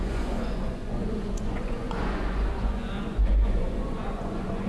otterlo, houtkampweg, kröller-müller museum
in the museum, peopple moving, dutchg voices, a machine sculpture
international soundmap : social ambiences/ listen to the people in & outdoor topographic field recordings